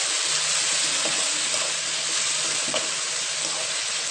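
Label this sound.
frying food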